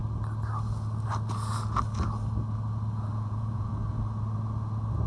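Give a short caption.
Vehicle engine idling with a steady low hum.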